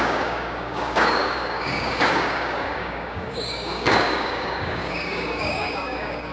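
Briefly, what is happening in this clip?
Squash rally.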